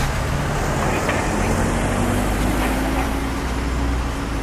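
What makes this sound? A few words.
bus engine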